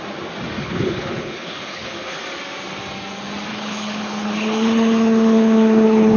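Quarter-scale SIG Piper Cub RC model's electric outrunner motor and 20x6 propeller humming in flight. The steady hum grows louder over the second half as the plane comes near.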